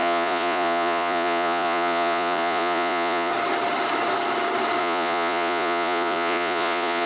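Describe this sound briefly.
A 12-volt electric bilge blower (100 mm, five-blade fan) running steadily, a constant rush of air with a steady hum, as it blows up an inflatable pylon.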